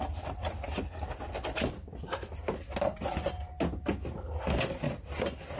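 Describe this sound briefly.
Irregular clicks, knocks and scrapes of a car's plastic wheel-well liner being bent back and handled by hand.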